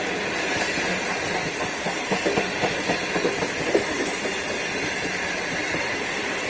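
Stainless-steel passenger carriages rolling past on the track, with a steady rushing rumble. Between about two and four seconds in, the wheels give a quick run of clicks and clacks.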